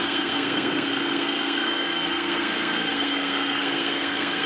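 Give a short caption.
Reciprocating saw cutting through a vehicle's sheet-metal body panel.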